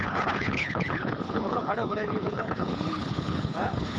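A motorcycle being ridden along a road, heard from the rider's seat: steady engine and road noise with wind rushing over the microphone.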